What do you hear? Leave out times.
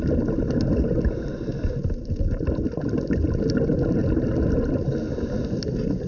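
Muffled underwater noise picked up by a camera in a waterproof housing: a steady low rumble of water moving against the housing, with faint scattered clicks.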